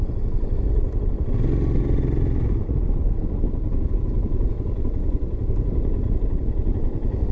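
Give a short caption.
Motorcycle engine running while riding.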